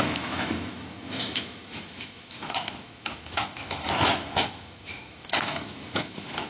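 Irregular light clicks and taps of objects being handled, with louder knocks about four and about five and a half seconds in.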